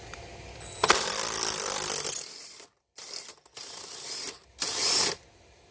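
Cordless impact driver with a socket extension backing out the bolt of a cartridge filter tank's band clamp. It runs in bursts: a long run about half a second in, then shorter bursts.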